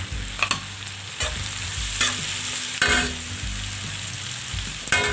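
Chopped onions sizzling in hot butter and oil on a flat metal tawa, with a steady frying hiss. A metal spatula scrapes and stirs them across the griddle several times.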